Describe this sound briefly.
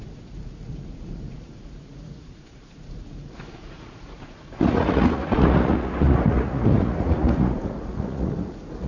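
Thunderstorm.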